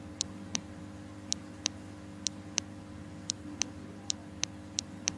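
About a dozen sharp clicks at irregular spacing, often in quick pairs: Tropheus cichlids biting at food tablets stuck to the aquarium glass. A faint steady hum runs underneath.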